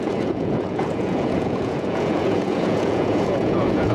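A 785 mm narrow-gauge train running along the line, hauled by a diesel locomotive, heard from a carriage: a steady rumble of wheels on the rails with a few faint clicks.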